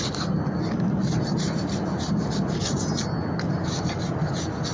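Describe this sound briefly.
Machete blade scraping and shaving wood from a fresh cut in an agarwood tree trunk, in repeated irregular strokes.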